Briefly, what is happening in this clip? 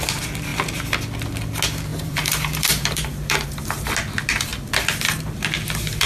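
Origami paper being folded and creased by hand: irregular crisp clicks and crinkles as the paper shifts and fingers press the folds flat.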